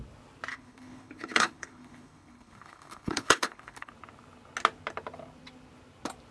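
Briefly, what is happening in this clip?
Makeup products (lipstick tubes, compacts, palettes and spray bottles) being set down into a clear plastic makeup organizer: an irregular run of plastic-on-plastic clicks and clatters.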